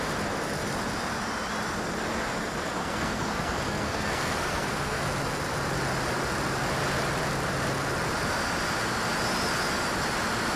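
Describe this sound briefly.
Quadcopter's brushless motors and propellers running at speed, with heavy rushing air noise on the on-board camera's microphone; the motor pitch wavers as the throttle changes.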